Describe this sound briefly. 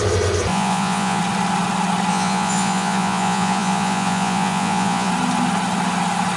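Motor of a small home-built Gingery mill/lathe running steadily.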